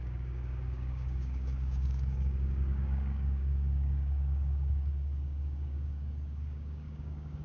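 A steady low hum made of several even tones, with a few faint clicks and crackles about two seconds in.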